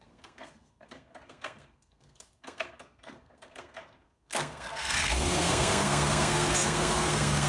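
Prewar Chrysler engine starting about halfway through after a few faint ticks, then running loud at a steady high speed because the throttle was left a quarter open instead of closed. The sound begins to ease off near the end.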